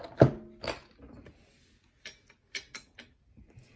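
Handling noise from a lock cylinder and a bench vise. There is a sharp knock with a brief metallic ring about half a second in, then fabric rustling close to the microphone, then several light clicks of small metal parts on the bench.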